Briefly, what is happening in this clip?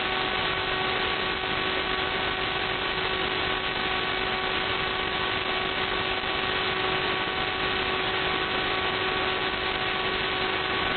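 Steady electrical hum made of several constant tones over an even hiss, unchanging throughout. It is the noise floor of a raw FPV video recording.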